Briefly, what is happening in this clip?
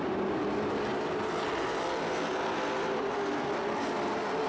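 Engines of a field of dirt-track racing trucks running hard at speed: a steady, loud wall of engine noise in which several pitches overlap and waver slightly as the trucks circle the track.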